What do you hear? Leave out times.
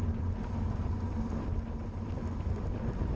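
Wind buffeting the microphone of a bike-mounted camera with wet-road tyre hiss, as a bicycle descends a rain-soaked road at about 30 mph. There is a steady low rumble throughout.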